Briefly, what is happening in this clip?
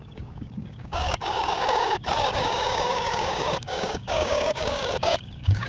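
Handheld power tool with a small abrasive disc scrubbing old sealant off the fiberglass around a boat's thru-hull exhaust hole.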